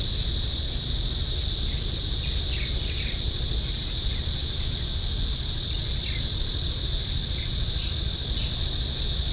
Cicadas sound, Traffic Sound, Birdsong sound, Windbreaks
Sony PCM D50+ Soundman OKM II